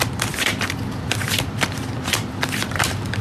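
A deck of Rider-Waite tarot cards being shuffled by hand: an irregular scatter of soft card flicks and snaps, the sharpest about half a second in.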